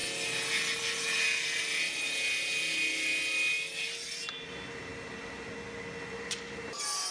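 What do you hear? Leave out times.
Table saw ripping hardwood boards along the fence.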